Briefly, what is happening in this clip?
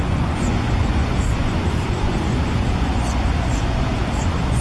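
Steady low rumble of distant road traffic.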